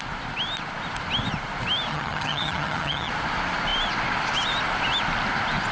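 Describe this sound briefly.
Newly hatched bald eagle chick peeping to beg for food.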